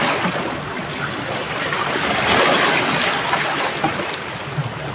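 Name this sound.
waves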